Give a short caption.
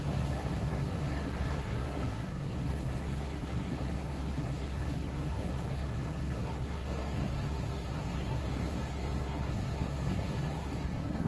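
Steady drone of a helicopter's engine and rotor heard from inside the cabin.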